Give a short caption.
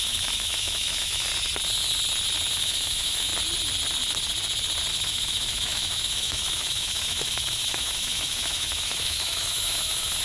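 Steady rain hiss with a constant high whine over it.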